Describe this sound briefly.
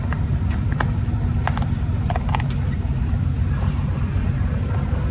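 A dog gnawing on a skin-on beef tendon chew stick.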